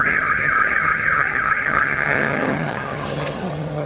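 A high, shrill whistle warbling up and down, swooping about four times a second for around two seconds, then stopping.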